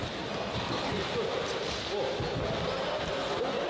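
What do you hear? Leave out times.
Freestyle wrestling practice on gym mats: repeated thuds of bodies and feet hitting the mats, mixed with overlapping, indistinct voices of the wrestlers and coaches.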